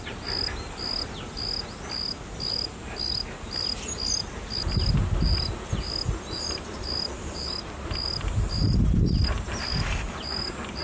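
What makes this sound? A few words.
cricket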